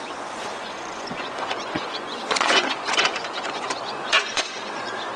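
Rustling and clatter about two seconds in, then two sharp knocks about a quarter second apart about four seconds in, against a steady outdoor background.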